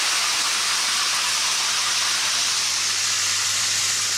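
Food sizzling steadily in a hot cooking pot, a continuous hiss under a low, even hum.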